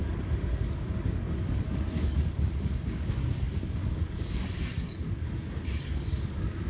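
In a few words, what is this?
freight train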